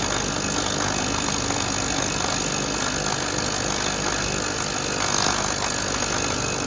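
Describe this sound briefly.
Small power tool running steadily at a constant pitch.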